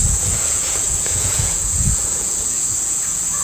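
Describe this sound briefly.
Steady high-pitched chorus of crickets, with soft, irregular low thumps of footsteps in grass.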